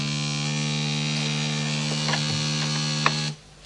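A desk telephone's buzzer ringing in one steady buzz, with a few faint clicks over it, cut off suddenly about three and a half seconds in as the receiver is lifted.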